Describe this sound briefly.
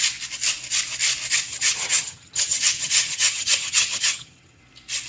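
Onion being grated on a hand grater.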